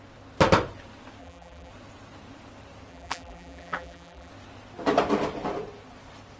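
Pork and onions simmering in sauce in a frying pan, with sharp knocks against the pan: two close together about half a second in, two lighter clicks in the middle, and a short burst of clatter about five seconds in.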